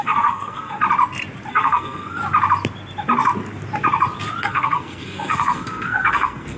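An animal's short calls repeated steadily, about two a second, some ending in a short rising note. A single sharp tap about two and a half seconds in.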